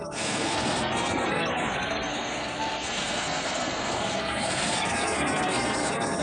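Small sea waves breaking and washing up a sandy shore, a steady rush of surf, with some wind on the microphone.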